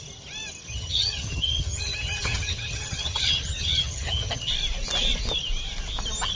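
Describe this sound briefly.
Many birds chirping and calling at once in a dawn chorus, short high chirps overlapping throughout.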